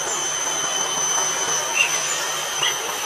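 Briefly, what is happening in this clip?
Steady, high-pitched drone of insects, with a few short bird chirps.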